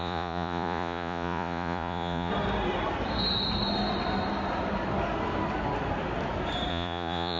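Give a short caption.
Crowd chatter and shouted voices echoing through a large sports hall.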